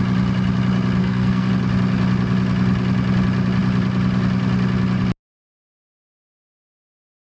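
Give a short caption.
30 kW military diesel generator running steadily on diesel only: a constant engine drone with a strong low hum.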